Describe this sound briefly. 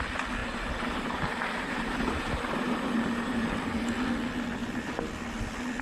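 Riding noise from a Specialized Turbo Levo electric mountain bike on a dirt singletrack: a steady hum from the drivetrain, with tyre rumble over the dirt and scattered rattles and clicks from the bike as it rolls over bumps.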